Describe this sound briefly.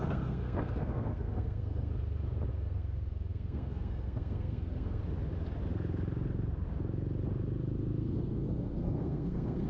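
Yamaha motor scooter's engine running steadily while under way, with wind rushing over the microphone.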